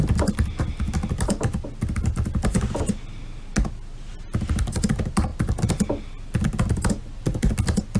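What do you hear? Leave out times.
Typing on a laptop keyboard: fast runs of key clicks broken by a few short pauses.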